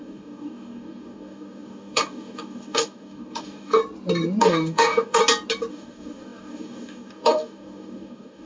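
Kitchen clatter: a scatter of sharp clicks and knocks, like dishes or utensils being handled, starting about one and a half seconds in and bunching together around the middle, with one last knock near the end, over a low steady hum.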